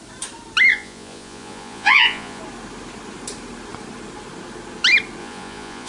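Lineolated parakeet giving three short chirps that each sweep up in pitch, the middle one the loudest, with a few faint clicks between them.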